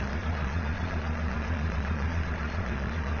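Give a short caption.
Truck's diesel engine running steadily, powering the truck-mounted crane that is lifting a bundle of wooden beams.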